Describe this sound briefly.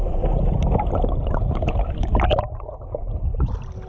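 Water gurgling and rushing around a camera held underwater, heard muffled as a heavy low rumble with scattered clicks and knocks.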